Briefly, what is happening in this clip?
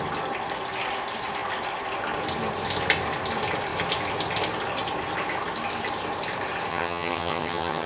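Water pouring steadily in thin streams onto a budgie and the cage floor beneath it, with fine splashing and dripping as the bird bathes.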